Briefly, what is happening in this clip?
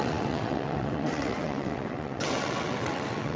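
Badminton rackets striking shuttlecocks in a training drill.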